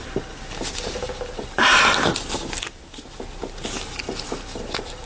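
Plastic toy capsule being twisted and pried open by hand: faint clicks and plastic rubbing on plastic, with a short rustle about two seconds in and a sharp click just after.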